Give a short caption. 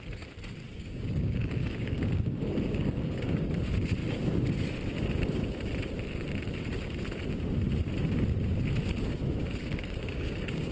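Wind buffeting a helmet-mounted camera's microphone over the rumble and rattle of a downhill mountain bike riding fast over a rough, rocky forest trail.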